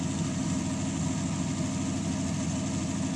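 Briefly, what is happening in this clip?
A fuel-injected 320 cubic-inch Buick straight-eight racing engine idling steadily on its first run of the season.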